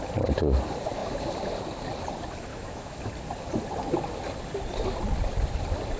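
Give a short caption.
Low, steady rushing of a fast river current around a small boat, with a few scattered knocks.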